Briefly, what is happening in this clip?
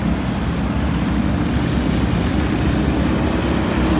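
Go-kart engines running as karts lap the track.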